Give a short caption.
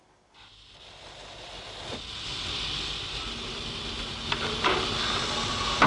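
Steam locomotive blowing off steam.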